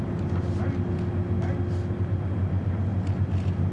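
Outdoor ambience: a steady low mechanical hum with a held tone running through it, faint distant voices and a few light clicks.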